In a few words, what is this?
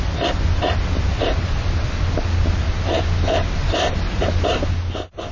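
hedgehog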